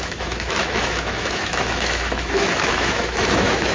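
Plastic mailer bag rustling and crinkling as it is pulled open and plastic-wrapped clothes are pulled out of it.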